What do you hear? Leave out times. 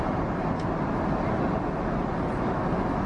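Steady cabin noise of a Boeing 777-200 in cruise: the even rush of airflow and engines.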